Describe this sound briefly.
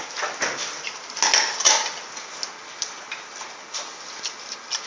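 A Rottweiler chewing on a raw whole turkey: irregular sharp crunches and cracks of bone and meat between her teeth.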